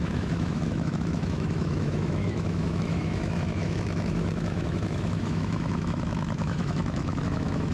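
Steady, loud engine drone with a constant low hum, unchanging in pitch and level.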